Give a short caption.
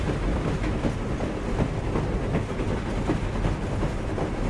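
Grand Canyon Railway train hauled by steam locomotive 4960, rolling steadily along. The wheels rumble on the rails, with a constant scatter of small clicks and clanks from the cars.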